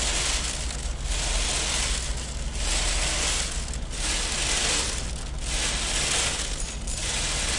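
Dense rattling and crackling from a sound-art installation's moving parts, swelling and dipping about every one and a half seconds over a steady low hum.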